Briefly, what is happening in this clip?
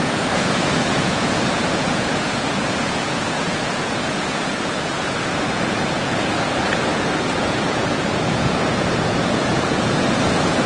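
Steady rushing wash of the sea on the shore, an even noise without distinct breaking swells.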